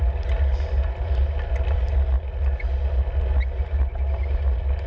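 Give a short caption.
Steady low rumble of wind buffeting and road vibration picked up by a handlebar-mounted camera on a road bike riding on asphalt, with scattered light clicks and rattles.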